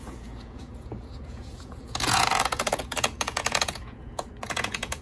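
Adhesive foot strip on an HP 15 laptop's bottom case being pried up and peeled away with a pry tool. The glue lets go in a loud, rapid crackle of clicks about two seconds in, then a shorter run of clicks near the end.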